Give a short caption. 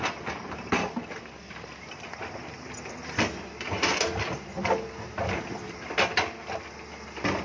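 JCB tracked excavator's diesel engine running steadily, with repeated knocks, scrapes and clatter of the bucket digging into rocky soil and stones tumbling.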